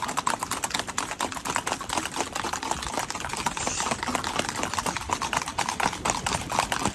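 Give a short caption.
Horse's hooves clattering on a paved road in a fast, even, rapid beat: a gaited horse ridden at a quick, short-stepping gait.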